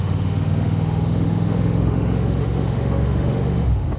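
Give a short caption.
Hero XPulse 200 4V's single-cylinder engine running under way, its pitch climbing again and again as it pulls through the gears.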